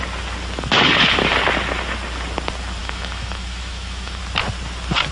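A single shot from a .30-calibre M1 Garand rifle about half a second in, its report dying away over most of a second. Near the end come two sharp clicks as the rifle's mechanism is handled.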